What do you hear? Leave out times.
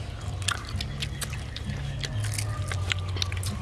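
Children chewing and smacking their lips as they eat grilled skewered food, with many sharp wet clicks over a low steady hum.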